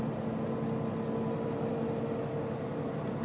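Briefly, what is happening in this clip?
Iveco Crossway LE bus heard from inside the cabin, its Iveco Cursor 9 six-cylinder diesel running with a steady whine that drifts gently up and down in pitch.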